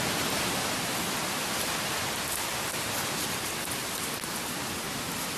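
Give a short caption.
Steady rushing noise that swells and fades, with scattered sharp crackles from a wood and coconut-husk campfire.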